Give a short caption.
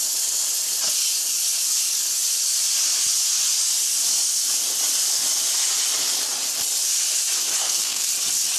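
Compressed-air blow gun on an air hose, hissing in one long continuous blast as it blows off a timing belt cover. It starts abruptly at the outset and holds steady, with a few brief dips.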